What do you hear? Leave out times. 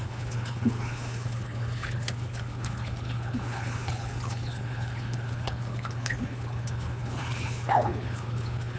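Light clicks and knocks of a metal pot and a sauce-soaked cloth mop handled at a smoker grate.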